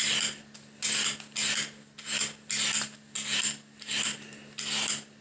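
Rhythmic rasping scrapes, about two a second, of vegetables being peeled by hand, most likely carrots.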